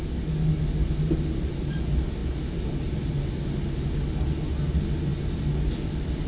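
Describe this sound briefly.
Steady low running rumble heard inside the upper deck of a Virginia Railway Express Gallery IV bilevel commuter coach in motion.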